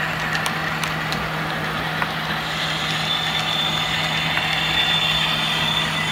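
Model railway container train running past: a steady low hum with a few faint clicks.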